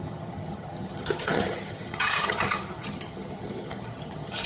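Small hand tools knocking and clicking against the workbench as they are put down and handled: one sharp knock about one and a half seconds in, a quick cluster of clicks just after two seconds, and a light scrape near the end.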